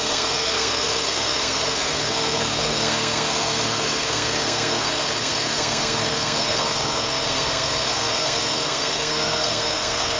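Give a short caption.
Quadcopter drone's electric motors and propellers whining steadily in flight: several held tones over a high hiss.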